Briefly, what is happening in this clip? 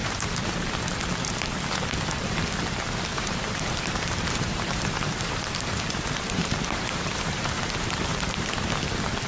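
Steady rain ambience mixed with a crackling fireplace.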